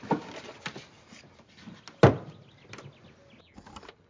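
Clicks and knocks of someone moving about and handling things at a kitchen table, with one loud thump about two seconds in. A short rustle follows, and then the sound cuts off abruptly.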